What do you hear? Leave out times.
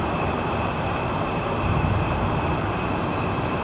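Night outdoor ambience.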